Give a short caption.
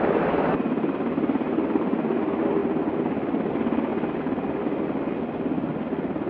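AH-64 Apache helicopters' rotors and twin turboshaft engines running in a low hover.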